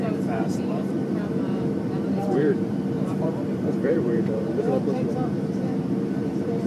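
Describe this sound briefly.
Steady cabin drone of a Southwest Airlines Boeing 737 on final approach, its jet engines and airflow heard from inside the cabin by the wing, with a constant low hum.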